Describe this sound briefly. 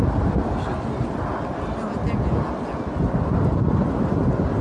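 Formation of CT-114 Tutor jet aircraft passing overhead.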